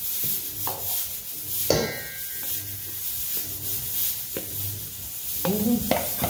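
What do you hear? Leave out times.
Kitchen sounds of a salad being dressed in a stainless steel mixing bowl: knocks and scrapes of a container and hand against the metal bowl over a steady hiss.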